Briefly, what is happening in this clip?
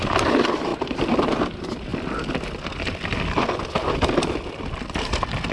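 Trek mountain bike descending a muddy, gravelly singletrack: wind buffeting the camera microphone with a low rumble, over tyres rolling on loose stones and dirt and the bike clattering and knocking over the rough ground.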